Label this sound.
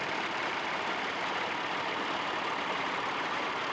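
tractor engine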